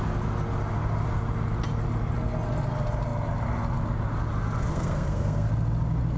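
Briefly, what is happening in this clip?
A vehicle's engine and running noise heard from inside the cabin while creeping along in stop-and-go highway traffic: a steady low drone.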